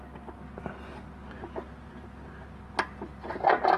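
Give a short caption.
Scattered metallic clicks and clinks from a clutch spring compressor tool being worked on a 700R4 transmission's low/reverse clutch piston.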